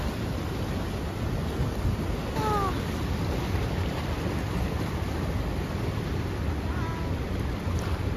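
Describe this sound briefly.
Turbulent white water rushing and churning below a waterfall, with wind buffeting the microphone. The rush is steady throughout.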